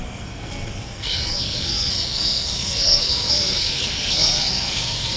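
Birds chirping, a dense chorus of wavering calls that starts about one and a half seconds in, over a faint outdoor rumble.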